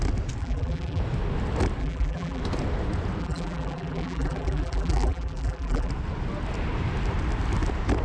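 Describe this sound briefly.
Street traffic and road noise heard from a moving bicycle, with a heavy steady low rumble and frequent short clicks and rattles.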